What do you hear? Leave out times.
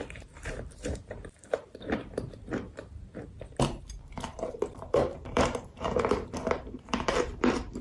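A person biting and chewing paste-coated chalk: an irregular run of sharp crunches and chewing.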